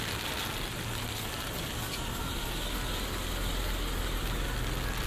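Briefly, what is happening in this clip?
Steady hiss of light rain on a wet city street, with the low hum and wet tyre hiss of slow-moving vehicles.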